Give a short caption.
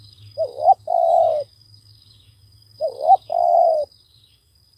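Spotted doves cooing.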